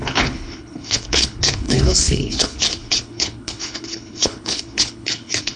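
A deck of tarot cards being shuffled in the hands: a run of quick, irregular card snaps and flutters, several a second, starting about a second in.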